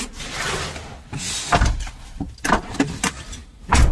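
Knocks and clunks of a person climbing into a car's driver's seat, ending about four seconds in with a heavier thump, the loudest sound, of the car door shutting.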